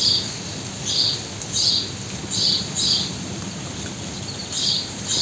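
A bird calling with short, high repeated chirps, about eight of them with a pause of a second or so around the middle, over a faint low background hum.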